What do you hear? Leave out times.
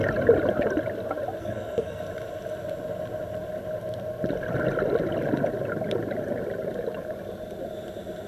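Underwater sound of a scuba diver breathing: a steady muffled hum.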